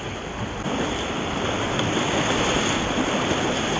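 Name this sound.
river rapids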